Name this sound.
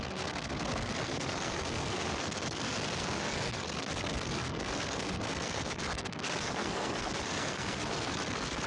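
wind noise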